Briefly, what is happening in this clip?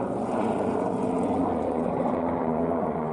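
A steady engine drone whose pitch slowly drifts lower.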